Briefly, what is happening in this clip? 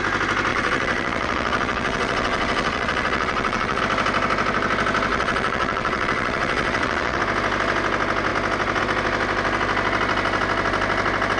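Pasquali 996 tractor's air-cooled Lombardini LDA 672 diesel running steadily under load, driving a Galucho rotary tiller through the soil.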